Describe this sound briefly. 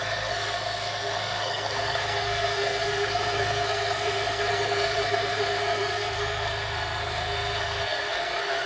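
Homemade air compressor running steadily: an electric motor drives a refrigerator compressor head through a V-belt and pulleys, giving a loud, even mechanical hum.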